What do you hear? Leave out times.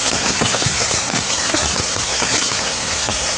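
Steady rain falling on forest leaves: a dense, even patter of drops.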